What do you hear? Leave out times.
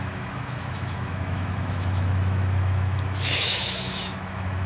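Steady low motor hum.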